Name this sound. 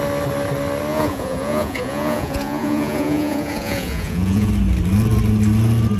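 drag car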